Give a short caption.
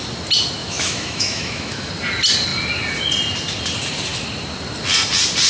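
Birds chirping and calling: many short, sharp chirps and whistles.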